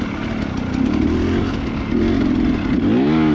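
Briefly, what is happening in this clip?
2018 Husqvarna TX300 two-stroke dirt bike engine with a Keihin carburettor, revving up and down over and over as it is ridden hard over a rocky trail.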